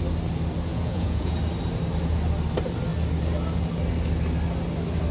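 Steady low rumble of street traffic, with one short click a little before the middle.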